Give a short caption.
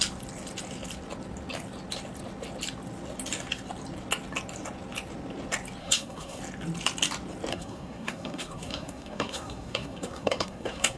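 Close-miked eating with the hand: wet chewing and mouth smacks, with rice and curry squelching as fingers mix and scoop it, as many small irregular clicks.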